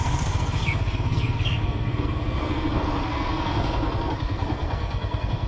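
Motorcycle engine running at low revs with an even pulsing beat as the bike rolls slowly, heard from the rider's seat. A few faint high chirps come about half a second in.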